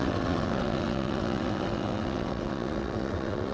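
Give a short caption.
Ronin 47 motorcycle's Buell 1125-derived Rotax V-twin running hard under way.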